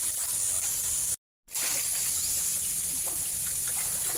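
Light water splashes as a hooked fish is brought to the landing net, over a steady outdoor hiss. The sound cuts out completely for a moment about one and a half seconds in.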